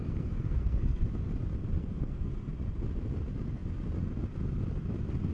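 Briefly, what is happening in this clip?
Royal Enfield Interceptor 650's parallel-twin engine running steadily as the motorcycle rides downhill, a continuous low rumble mixed with road and wind noise.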